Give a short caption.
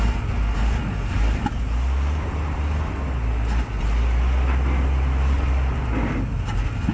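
Carbureted gasoline engine of a long-dormant 5-ton military 6x6 truck running with a steady low rumble. It runs only on the fuel in the carburetor bowl, because the fuel lines deliver nothing from the tank.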